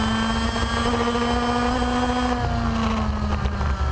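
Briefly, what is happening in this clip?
125cc two-stroke kart engine heard onboard, revving up along a straight.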